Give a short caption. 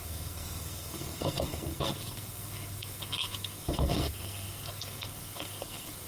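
Light scattered clicks, taps and rattles of hand work on a slide carburetor: a screwdriver turning a screw into the carb's top cap while the cap, cable and tools are handled on a cardboard-covered bench, in several short clusters.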